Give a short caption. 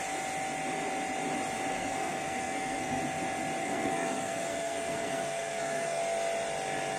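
Small electric pressure washer running, its motor giving a steady whine while the water jet hisses against the car's bodywork.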